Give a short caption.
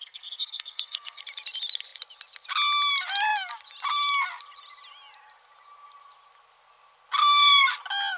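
Common cranes trumpeting.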